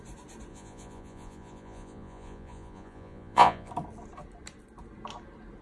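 Felt-tip marker rubbing on paper in quick short strokes, colouring in. About three and a half seconds in, a sharp clack as a plastic marker is set down among the others on the table and another picked up, followed by a few lighter clicks.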